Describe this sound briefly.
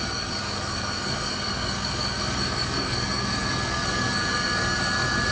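CNC milling machine spindle running with an end mill feeding slowly along a billet aluminium intake runner, dry with no coolant.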